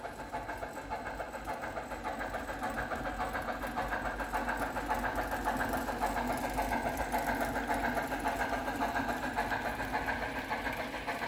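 HO-scale model of a Duluth, Missabe & Iron Range steam locomotive running with a long train of ore cars, a steady mechanical sound with a fast, even pulse. It grows louder toward the middle as the engine passes close and eases slightly near the end.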